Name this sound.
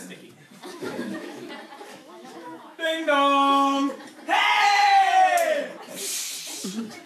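voice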